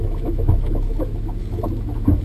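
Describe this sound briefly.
Fishing boat on open water: a steady low rumble with many small irregular taps and slaps of water against the hull.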